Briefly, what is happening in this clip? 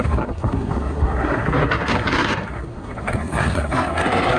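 Wind buffeting the microphone: a loud, gusting rumble that swells and drops throughout.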